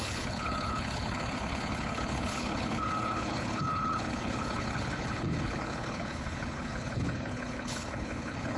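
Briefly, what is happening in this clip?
Mack LR front-load garbage truck with an Amrep body working a dumpster: the engine revs up and falls back to drive the hydraulic lift arms, with clanks and sharp hisses of air. Later a backup alarm beeps several times and the truck moves off.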